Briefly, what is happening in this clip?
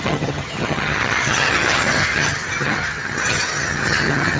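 EF-4 tornado's wind rushing past a building, a dense steady noise.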